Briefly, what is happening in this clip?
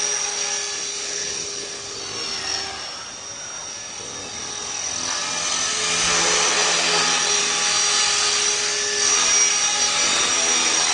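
Blade 400 3D electric RC helicopter in flight: a steady high-pitched motor and gear whine over the swish of the spinning rotor blades.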